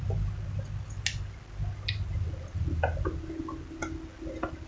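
Plastic vapour-barrier sheet being peeled away from the sticky black butyl sealant on a car's inner door panel: faint scattered clicks and tacky crackles over a low steady hum.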